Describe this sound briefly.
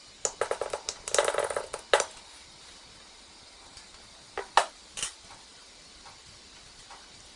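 Hand-work noises on a workbench while repacking a CV joint.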